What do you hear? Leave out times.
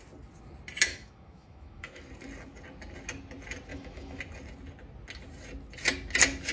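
Metal parts clinking and tapping as a cast aluminum fence bar is set onto a drill press table and washers and nuts are fitted over its bolts.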